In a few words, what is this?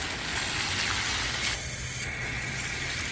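water spray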